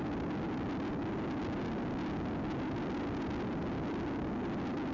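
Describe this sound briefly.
Trail motorcycle engine running steadily at cruising speed, a constant drone mixed with wind rush on the microphone.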